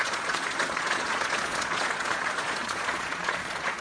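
Audience applauding: many hands clapping at once in a steady, dense clatter.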